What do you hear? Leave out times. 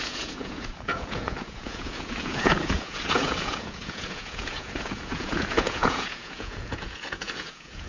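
Mountain bike ridden down a wet, muddy trail: tyres running through mud and over roots and the bike rattling over bumps, a continuous rush of noise broken by many sharp knocks, with wind rumbling on the microphone.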